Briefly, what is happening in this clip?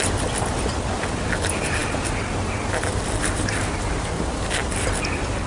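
A man gulping and swallowing as he drinks straight from an upturned glass bottle, heard as faint, irregular gulps over a steady low background noise.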